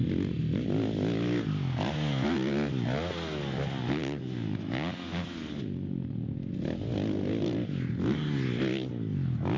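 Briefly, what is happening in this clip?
Husqvarna FC450 450cc single-cylinder four-stroke motocross engine revving hard and dropping off over and over as the rider accelerates, shifts and rolls off for jumps and turns.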